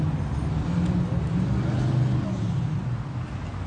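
Road traffic: a steady low engine hum.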